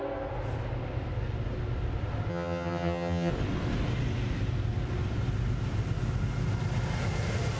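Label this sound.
freight train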